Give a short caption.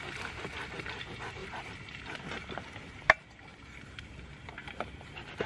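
Close handling noise of rustling and scraping, coming in louder spells, with a few sharp clicks or knocks.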